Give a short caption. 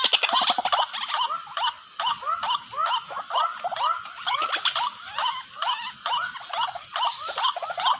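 White-breasted waterhen calls.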